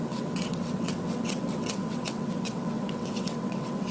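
Pink-handled Westcott scissors snipping, a quick run of quiet, short cuts at a few per second as they trim the edge of a ghost cutout.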